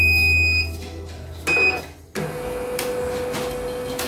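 Computerized embroidery machine powering up: a high beep lasting about a second, a second short beep, then a steady motor whir with a few clicks as the embroidery unit drives its arm to the starting position.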